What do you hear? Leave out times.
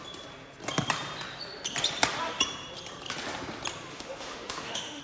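Badminton doubles rally in a large sports hall: sharp, irregular racket strikes on the shuttlecock and players' footwork on the court floor, echoing in the hall.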